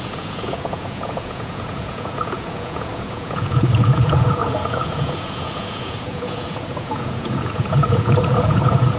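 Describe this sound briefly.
Scuba diver breathing through a regulator underwater.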